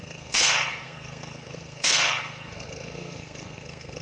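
Two .22 rifle shots from a Ruger, about a second and a half apart, each a sharp crack with a short echo. Under them a push mower's small engine runs steadily.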